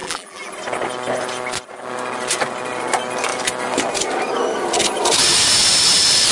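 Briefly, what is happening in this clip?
Clicks and knocks of handling work in a bench vise.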